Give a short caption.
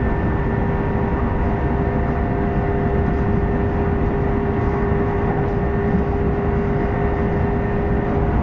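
Kintetsu 2610 series electric train, motor car Mo 2627, running at a steady speed: a steady whine from the traction motors and gears over the continuous rumble of the wheels on the rails.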